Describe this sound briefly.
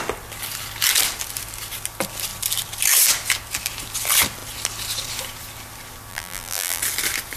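Several short ripping and rustling sounds.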